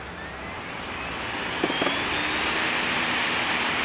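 A mechanical whine rising steadily in pitch over a rushing noise that grows louder, with a couple of faint clicks.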